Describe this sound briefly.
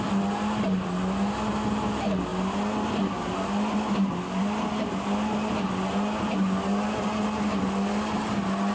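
Volvo estate car doing a burnout: the engine is held at high revs, wavering up and down, while the spinning rear tyres skid and screech.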